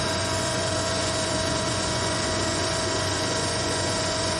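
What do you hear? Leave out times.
Busbar punching machine running idle: a steady hum with a constant mid-pitched tone, no punch stroke.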